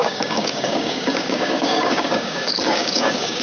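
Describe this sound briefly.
Foam floor padding being torn and scraped off a van's bare metal floor by hand.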